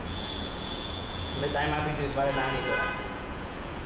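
A voice speaking briefly in the middle, over a steady low hum and a thin, steady high-pitched whine on the lecture recording.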